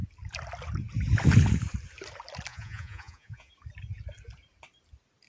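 Water sloshing and splashing around a person wading waist-deep, with a louder splashing rush about one and a half seconds in and quieter lapping after.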